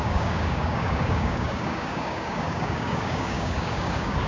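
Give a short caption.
Steady road traffic noise.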